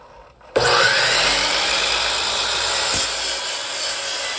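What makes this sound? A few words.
saw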